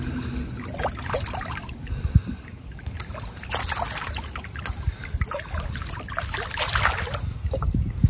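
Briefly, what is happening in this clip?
A large common carp, hooked in the tail, thrashing at the water's surface.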